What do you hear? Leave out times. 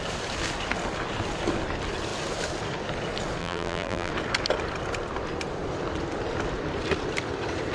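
Steady rushing wind noise on the microphone, with a few scattered crunches of footsteps on a dirt bush track, some of them in quick pairs.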